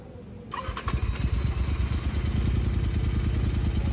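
Royal Enfield Continental GT 650's parallel-twin engine, warm from riding, started up under a second in and then idling steadily through an aftermarket long-type exhaust, an evenly pulsing exhaust note.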